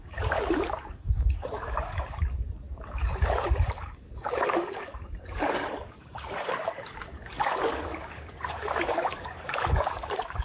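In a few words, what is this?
footsteps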